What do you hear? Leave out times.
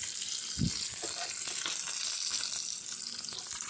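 Chuck eye steaks sizzling in hot fat in a copper-coloured frying pan, a steady hiss, with the tongs clicking against the pan a few times.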